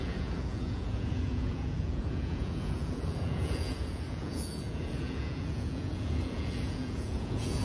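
Double-stack intermodal freight cars rolling past at close range: a steady rumble and clatter of steel wheels on rail. Brief high wheel squeals come about three and a half seconds in and again near the end.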